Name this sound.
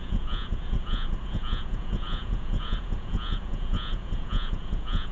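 animal call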